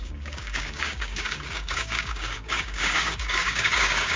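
Clear plastic being crumpled and crinkled in the hands: a dense crackling with many small clicks, louder from about two and a half seconds in.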